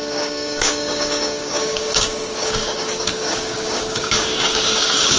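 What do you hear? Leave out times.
A few sharp plastic clicks and knocks from a toy kart and its plastic K'nex track pieces being handled.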